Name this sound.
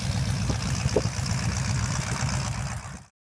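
trike engine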